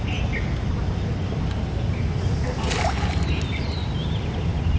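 A brief splash about three seconds in as the fishing rod is jerked up and the line and bait are pulled from the pond water, over steady outdoor background noise with a few bird chirps.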